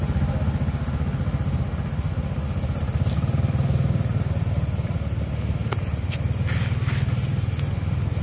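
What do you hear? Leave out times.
Low rumble of motor traffic nearby.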